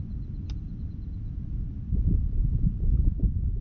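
Wind rumbling on the microphone, an uneven low noise that grows louder about halfway through, with a single sharp click about a second in.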